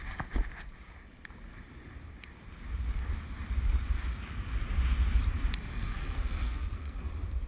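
Wind buffeting a GoPro's microphone while snowboarding downhill, with the board sliding and scraping over snow. The low rumble grows much louder about two and a half seconds in as the rider picks up speed.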